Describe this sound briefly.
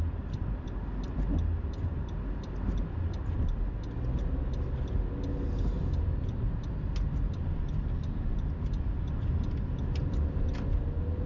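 Steady low rumble of a car driving on wet roads, heard from inside the cabin, with scattered ticks of raindrops hitting the windshield.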